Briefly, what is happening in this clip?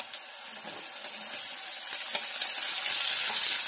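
Cashews, garlic and ginger sizzling as they fry in ghee in a kadhai, with the scrape and click of a spatula stirring.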